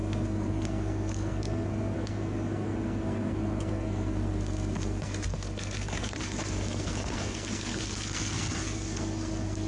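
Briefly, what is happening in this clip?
An engine running steadily at an even speed.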